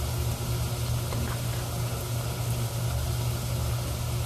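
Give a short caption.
Chopped onions sizzling steadily in hot oil in a stainless steel saucepan, over a low steady hum, with a few faint clicks.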